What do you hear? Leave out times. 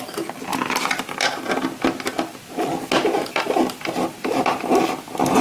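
Small screwdriver scraping and clicking on the terminal screws of a plastic motion sensor as a wire is fastened in: a quiet start.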